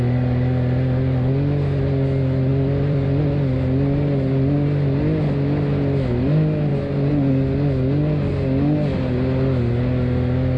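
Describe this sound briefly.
Side-by-side UTV engine running under load on a trail.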